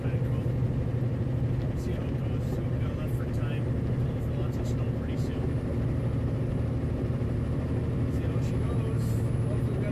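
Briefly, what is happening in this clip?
Truck engine and tyre noise heard from inside the cab while driving at steady speed.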